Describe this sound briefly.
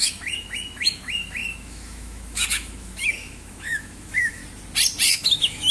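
A caged cucak ijo (green leafbird) singing vigorously and almost without pause: quick runs of short chirps that slide down in pitch, mixed with sharp high whistles and clicks, in phrases broken by brief gaps.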